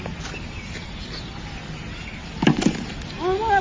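A single sharp knock about two and a half seconds in, the loudest sound, followed at once by two lighter clicks, over faint open-air background.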